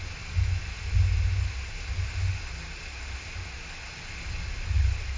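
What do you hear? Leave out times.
Small waterfall spilling into a rocky creek pool: a steady rushing hiss.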